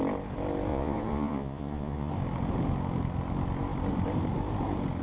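KTM EXC-F 250's single-cylinder four-stroke engine running hard under load, its revs rising and falling repeatedly as the enduro bike is ridden along a dirt trail, heard on board from the rider's helmet camera.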